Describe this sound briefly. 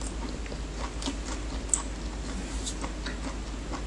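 Close-up chewing of roast turkey meat and skin, with small scattered clicks and a few sharper ones throughout; the turkey skin is tough and very chewy.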